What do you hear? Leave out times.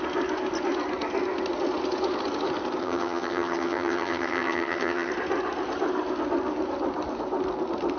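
Toy Christmas train running on its track.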